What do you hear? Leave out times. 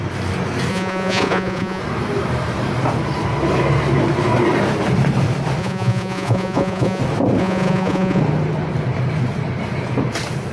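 A monitor being unpacked from its cardboard box and plastic wrapping.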